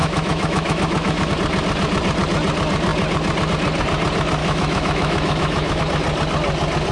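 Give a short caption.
A 1933 Marshall S Type's 4.9-litre single-cylinder diesel engine idling steadily, each firing stroke heard as an even, regular beat.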